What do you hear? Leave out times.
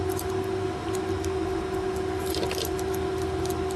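Scattered small sharp clicks and metallic ticks as a desoldered chip's legs are levered and snapped free of a circuit board with a small tool.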